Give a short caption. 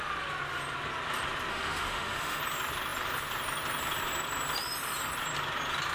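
An Orion V transit bus's diesel engine and drivetrain, heard on board while it drives. A whine rises and falls in pitch as it accelerates through the gears, holds steady.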